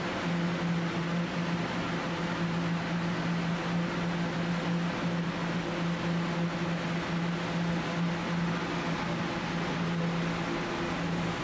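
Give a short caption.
Kawasaki R211A subway car standing at a station with its on-board equipment running, a steady hum with a low tone over an even rush of air.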